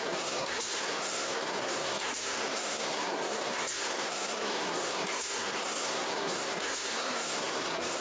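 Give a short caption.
Horizontal flow-wrap packing machine running: a steady mechanical clatter with a fast, even clicking.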